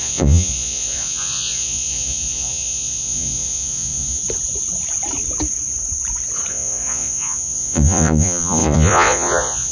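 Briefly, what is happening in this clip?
Canoe paddle strokes pulling and splashing in the river, coming in several short bursts.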